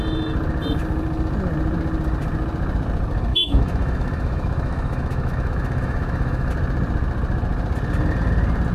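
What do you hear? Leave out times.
Motorcycle being ridden on a road: the engine runs under a steady loud rush of road and wind noise.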